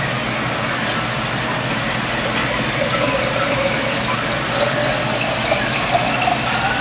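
Water from a reverse osmosis drinking-water faucet running into a glass mason jar mug, starting about two and a half seconds in. Its pitch rises steadily as the jar fills.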